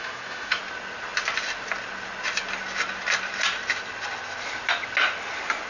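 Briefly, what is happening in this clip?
Scattered light clicks and taps from hands handling and fitting the metal chain guard on a bicycle frame, irregular.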